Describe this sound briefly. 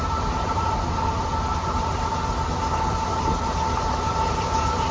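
Steady low rumble and road noise of driving at speed alongside a moving train, with two constant high-pitched tones held throughout.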